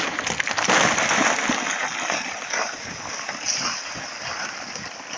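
Rockfall: a loose rock block crashing down a cliff face and shattering into smaller pieces on impact, the rubble clattering down the scree. Sharp knocks at first, loudest a second or two in, then a slowly fading clatter.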